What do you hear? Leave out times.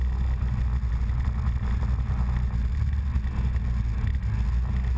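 Snowmobile engine running steadily as the machine rides along, a low drone.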